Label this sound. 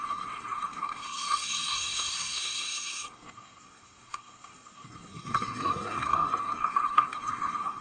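scuba regulator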